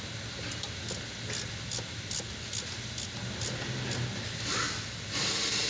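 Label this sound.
ratchet wrench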